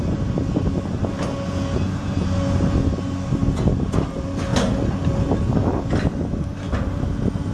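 Diesel engine of a 1998 Hyundai Robex 290LC-3 long-reach excavator running steadily while the hydraulics raise the long boom and arm, with scattered sharp clicks and knocks.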